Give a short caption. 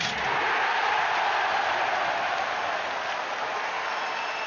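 Football stadium crowd cheering a penalty goal.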